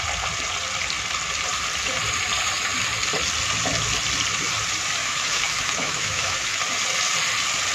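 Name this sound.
frying onions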